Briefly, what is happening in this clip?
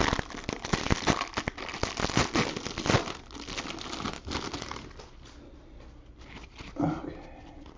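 Clear plastic wrapper of a pack of baseball cards crinkling and tearing as it is pulled off.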